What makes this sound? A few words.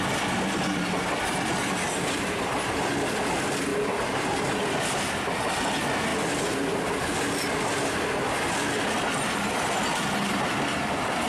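train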